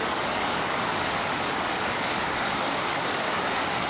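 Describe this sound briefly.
Steady roar of Niagara Falls, the American Falls pouring into the churning river below: a dense, even rush of falling water that does not change.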